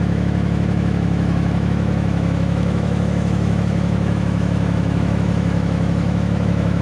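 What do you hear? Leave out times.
John Deere tractor's diesel engine running steadily at low revs, heard from the driver's seat as a constant, even drone.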